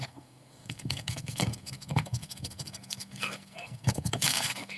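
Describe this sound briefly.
Metal parts of an old hole punch clinking, tapping and scraping as it is taken apart by hand: the rusty steel pivot rod and pins are worked loose and parts are set down on a wooden board, with several sharp knocks among the lighter clicks.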